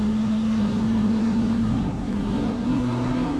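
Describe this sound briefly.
Pontiac Fiero race car's engine heard from inside the stripped cabin, pulling under load with its pitch climbing slowly.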